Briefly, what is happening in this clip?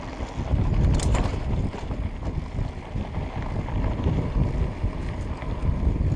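Mountain bike descending a rough dirt singletrack trail: a jolting rumble of tyres and frame over the bumps, with wind buffeting the microphone and a few sharp knocks.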